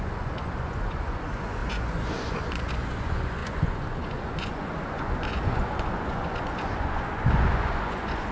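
Wind buffeting a head-mounted GoPro's microphone during a bike ride, a steady low rumble mixed with road and tyre noise, with a few faint clicks and a stronger gust about seven seconds in.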